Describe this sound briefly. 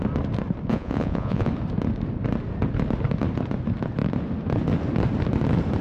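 Fireworks finale: aerial shells bursting in rapid, near-continuous succession, a dense run of bangs and crackle with no let-up.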